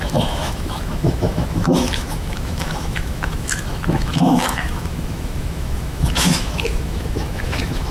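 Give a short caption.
Miniature pinscher chewing and crunching pieces of apple: irregular wet crunches and clicks of the teeth, with the dog sniffing about the plate and towel for more.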